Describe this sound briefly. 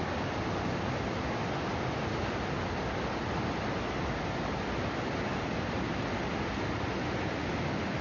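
A swollen river rushing over rocks in whitewater rapids, a steady, unbroken rush of water. The river is running high after a storm.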